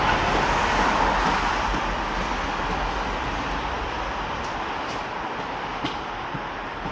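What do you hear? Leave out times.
A train passing close by on the rail line.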